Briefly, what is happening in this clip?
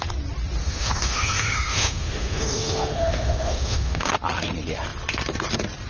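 Mango leaves and twigs rustling and brushing against a handheld phone as it is pushed in among the branches, giving many short scrapes and knocks. A steady high hiss runs underneath.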